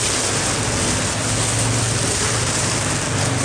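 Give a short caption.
Disposable plastic gloves crinkling and rustling as hands wrap mochi dough around balls of filling, in irregular patches over a steady low hum.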